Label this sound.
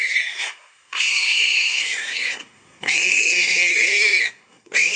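warthog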